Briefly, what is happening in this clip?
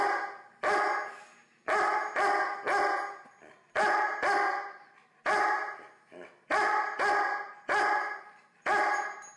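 A large dog barking loudly and over and over, about twenty barks in quick runs of two or three with short breaks between.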